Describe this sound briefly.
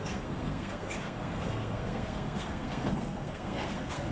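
Intercity bus at highway speed heard from inside the cabin: a steady low engine drone with tyre and road noise.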